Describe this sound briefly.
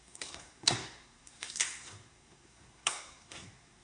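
Clear glue slime with cut melamine-sponge cubes ("jelly cubes") mixed in, squeezed and kneaded by hand.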